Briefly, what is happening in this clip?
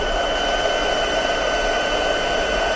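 Handheld craft embossing heat gun running steadily, its fan blowing hot air with a constant high whine on top, held over a card to melt embossing powder.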